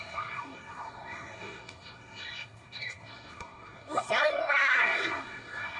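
Children's voices: indistinct chatter, then about four seconds in a loud, wavering high-pitched call from a child that slides down in pitch over about a second.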